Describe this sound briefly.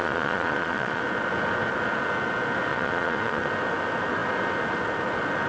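Boeing B-52 Stratofortress jet engines spooling up on the ground.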